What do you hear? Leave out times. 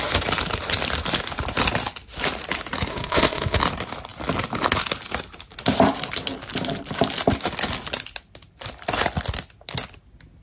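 Plastic shrink-wrap on a DVD case crinkling and tearing as it is picked at and peeled off.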